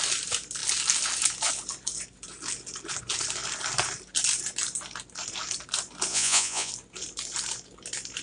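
Paper food wrapper crinkling and rustling in irregular bursts as it is opened and handled to pull out a rolled taco.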